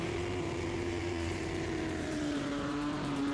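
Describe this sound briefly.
Drag car engine idling with a rough, uneven note.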